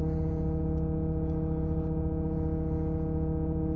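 Hydraulic pump of a Vulcan 812 self-loader wheel lift running with a steady, even hum as the wheel lift unfolds, heard from inside the truck's cab.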